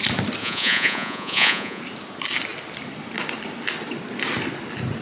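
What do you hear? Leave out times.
A person biting and chewing baked pasta with a crispy mozzarella crust.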